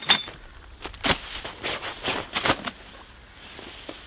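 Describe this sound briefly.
Rustling and crackling of a canvas bell tent's bags being pulled apart, shaken out and set down on dry fallen leaves.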